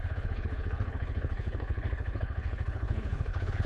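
Quad bike (ATV) engine running steadily at low speed, a fast even pulsing throb.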